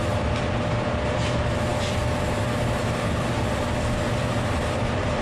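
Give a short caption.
Forced-air shop heater blowing steadily.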